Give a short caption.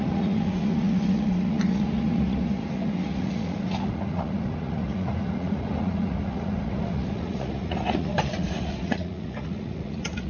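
Steady hum and air rush inside a parked Boeing 737 cabin during boarding, with scattered light clicks and knocks.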